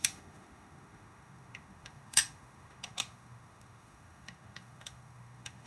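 Click-type torque wrench on the valve-body bolts of a 42RE automatic transmission, giving short sharp metallic clicks as each bolt is rechecked at its set torque. Four louder clicks come a second or two apart, the loudest about two seconds in, with fainter ticks between.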